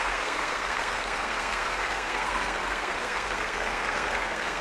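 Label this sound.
applause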